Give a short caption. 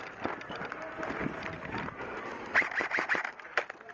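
Airsoft guns firing in short clusters of sharp clicks.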